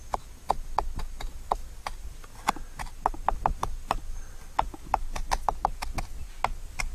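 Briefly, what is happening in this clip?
A knife chopping on a cutting board.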